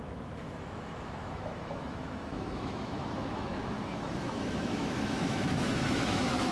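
Road traffic noise on a city street, swelling from about halfway through as a vehicle approaches and passes, loudest near the end.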